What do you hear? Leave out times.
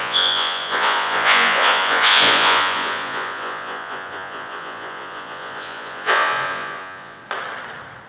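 Table tennis rallies: a celluloid-type ball struck by paddles and bouncing on the table in quick alternating clicks, with a short ring off the hall's walls.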